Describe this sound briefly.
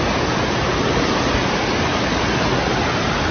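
Flooded creek running fast and nearly bank-full: a steady, even rush of muddy floodwater.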